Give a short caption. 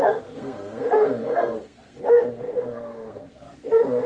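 A large dog giving four long, wavering, pitched whine-howls in a row, 'talking' to its owner to ask for food because it is hungry.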